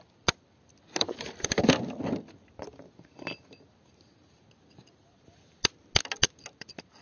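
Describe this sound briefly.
Pointed digging tool working hard, gravelly soil around a buried stone.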